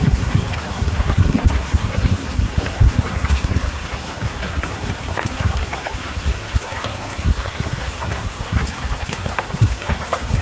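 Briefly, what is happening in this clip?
Heavy rain falling, a steady hiss full of small drop taps.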